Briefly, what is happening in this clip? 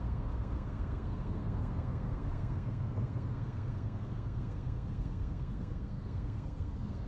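Steady street traffic: a low rumble of engines and tyres.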